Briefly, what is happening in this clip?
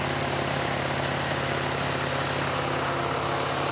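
Wind machine driven by a propeller running at full blast, with the rush of the air it drives.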